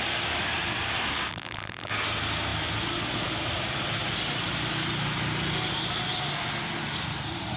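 Steady road traffic noise, with a vehicle's low engine hum growing louder about five seconds in.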